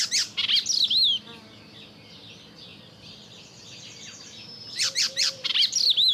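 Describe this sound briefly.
Eastern olivaceous warbler singing.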